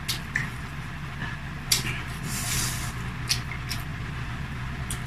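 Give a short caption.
Eating sounds: scattered small clicks and smacks of chewing and of fingers working food from plates, over a steady low hum.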